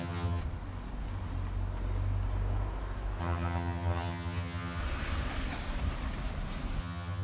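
A low steady rumble, swelling for a second or so about one and a half seconds in, under the soft swishing of a wash mitt rubbing over soapy car paint.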